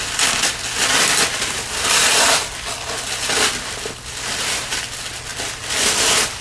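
Rustling and crinkling of packaging and clothes as a wrapped bundle of garments is opened by hand, in a run of bursts loudest about two seconds in.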